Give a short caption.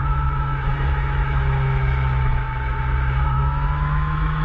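Motorcycle engine running under way, its note rising and falling slowly.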